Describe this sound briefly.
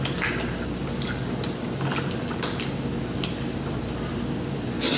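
Cooked crab-leg shells being cracked and picked apart by hand, giving scattered sharp cracks and clicks.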